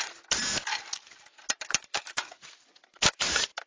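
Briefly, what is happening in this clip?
Screws being undone from the sheet-metal casing of a split-system air conditioner's outdoor unit. The tool gives short bursts of rapid mechanical clicking, dozens of times, with brief gaps between.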